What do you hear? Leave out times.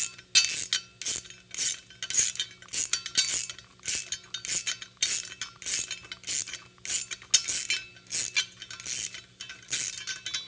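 Hand wrench ratcheting in short back-and-forth strokes as a bolt is driven into an aluminium churro on the battery-mount plate.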